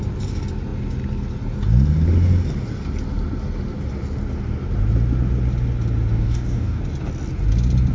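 Off-road vehicle engine worked in bursts of throttle at low speed: a quick rev about one and a half seconds in, then three longer pulls later on, easing off between them.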